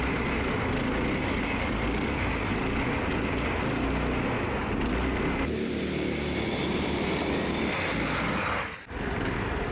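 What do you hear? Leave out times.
The four small single-cylinder engines of a four-engine, four-wheel-drive go kart (848cc in all, one engine driving each wheel) running hard off-road. Their revs drop and climb again several times.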